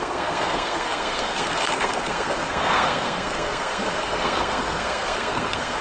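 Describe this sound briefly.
River water running steadily.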